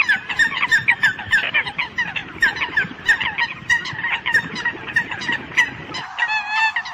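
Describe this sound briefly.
Eurasian coots calling, a dense run of short, sharp, overlapping honking calls.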